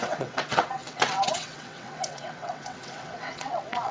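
Trading cards and a clear plastic card holder being handled, with a few sharp clicks and taps in the first second and a half. Faint voices run underneath.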